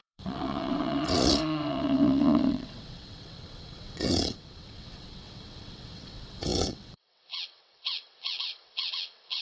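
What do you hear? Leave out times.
A short honking call opens.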